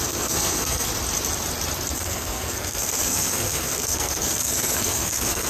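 Rain falling steadily, an even hiss that swells a little past the middle.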